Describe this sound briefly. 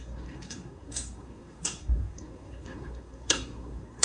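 Close-miked mouth sounds of eating nachos.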